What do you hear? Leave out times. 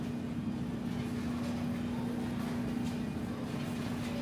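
Shopping cart rolling along a supermarket floor, making a steady rumbling noise over a constant low hum.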